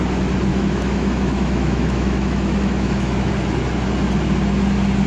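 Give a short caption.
Steady hum of a standing passenger train's diesel machinery and carriage air-conditioning, with an even low drone underneath.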